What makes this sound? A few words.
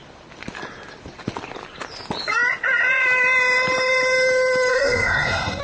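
rooster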